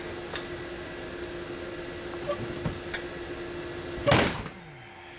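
A steady hum with a few faint clicks while a ratchet on a long extension is strained against a seized CNG high-pressure filter housing held in a vise, which does not break free. About four seconds in comes one short, loud burst of noise.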